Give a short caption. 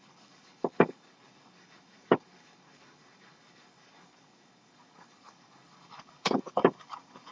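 Paintbrush working paint on a stretched canvas.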